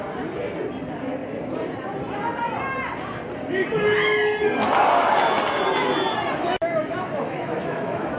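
Players' and sideline voices chattering and calling out across a flag football field, with a louder burst of shouting about five seconds in, during a pass play.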